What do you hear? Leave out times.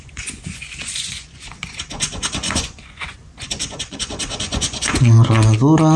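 A scratch-off lottery ticket being scratched in quick, repeated short strokes.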